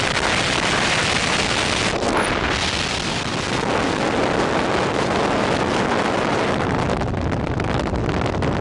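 Wind rushing over the microphone together with road noise from a car driving at highway speed, a loud, steady rush.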